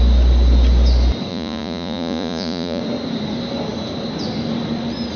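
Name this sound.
bird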